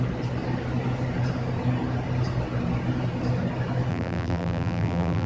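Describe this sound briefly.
A steady low machine hum.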